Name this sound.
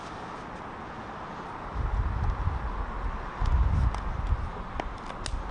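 parachute lines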